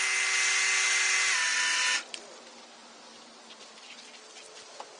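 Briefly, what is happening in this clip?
Electric pressure washer running: its motor and pump give a steady whine over the hiss of the water jet.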